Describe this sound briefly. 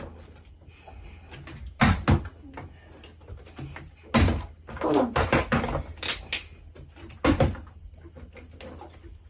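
A flipped plastic bottle landing on a hard surface.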